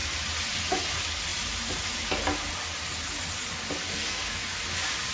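Potato and cabbage sabzi sizzling softly in a nonstick pan as it is stirred and turned with a wooden spatula, with a few light knocks of the spatula against the pan.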